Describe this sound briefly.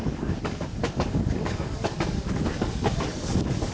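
Narrow-gauge passenger train coach rolling along the track, heard from beside the car. Its wheels click irregularly over the rail joints above a steady low rumble.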